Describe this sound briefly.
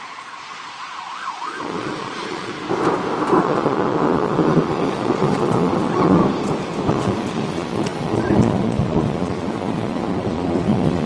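Long rolling thunder over a hiss of rain.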